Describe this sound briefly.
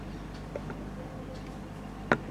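Writing on a board: about a dozen irregular sharp taps and clicks of the writing tip striking the surface.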